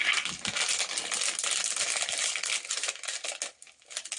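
Crinkling of a Lego minifigure blind bag's plastic foil as it is squeezed and handled by hand: a dense crackle for about three seconds, then a few lighter rustles and clicks.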